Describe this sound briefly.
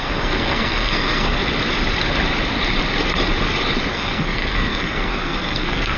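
Steady wind and choppy sea water washing around a sea kayak as it is paddled, with a few sharp ticks.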